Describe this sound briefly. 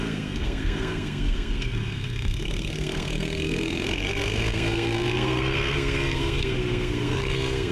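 Mini motocross bike engine heard from on board, revving up and shutting off over and over, its pitch climbing and falling several times as the rider accelerates down the straights and backs off for the turns.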